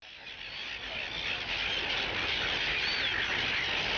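A large flock of silver gulls calling together in a dense, continuous squawking chorus, growing louder over the first second or so.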